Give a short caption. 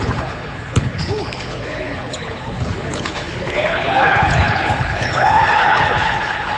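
Indoor volleyball being played: the ball is struck by hands and arms and hits the court floor in a series of sharp slaps and thuds, mixed with players' shouted calls and chatter.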